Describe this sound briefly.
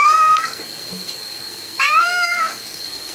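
Domestic cat meowing as it walks past.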